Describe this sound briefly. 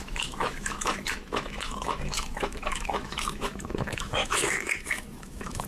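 Close-miked eating sounds: biting into and chewing large red sausages, with dense wet mouth clicks and smacking all the way through.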